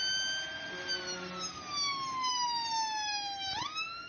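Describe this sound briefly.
Ambulance siren wailing, rising slowly in pitch, falling slowly.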